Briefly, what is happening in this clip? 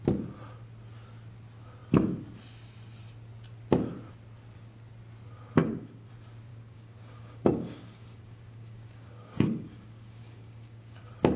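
Dumbbells set back down on a gym floor during alternating plank rows.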